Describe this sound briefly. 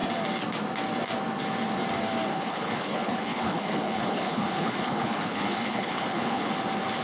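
Wire-feed arc welder laying tack welds on a go-kart frame.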